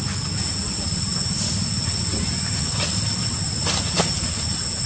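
Insects trilling in two steady, unbroken high-pitched tones over a low background rumble, with a few faint clicks about three and four seconds in.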